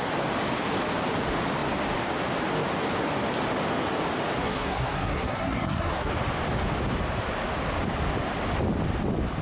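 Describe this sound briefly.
Ocean surf washing onto a sand beach, with wind buffeting the microphone.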